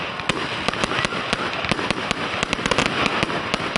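Professional firework display: a rapid, irregular run of bangs, several a second, from bursting aerial shells over steady crackling.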